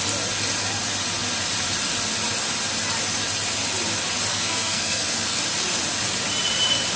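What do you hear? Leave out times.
Breaded jackfruit-seed koftas frying in hot oil in a pan: a steady sizzle while more koftas are added, with a steady low hum underneath.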